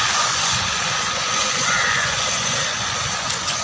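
Crows cawing over a steady outdoor background noise, with one sharp click near the end.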